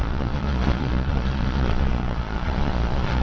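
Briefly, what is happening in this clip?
Wind buffeting the microphone of a camera on a road bike ridden at speed, with road noise beneath.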